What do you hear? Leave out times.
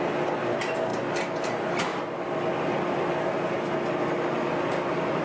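Sawmill machinery running loudly and steadily with a constant hum, broken by sharp knocks and clanks a few times as a log is handled on the carriage by the hydraulic log turner.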